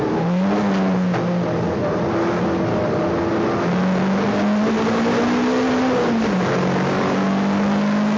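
Race car engine heard from inside its stripped, roll-caged cabin, running at racing speed: the revs climb and drop back sharply three times, near the start, about three and a half seconds in and near six and a half seconds in.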